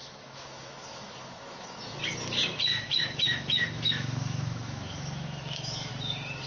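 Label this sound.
bird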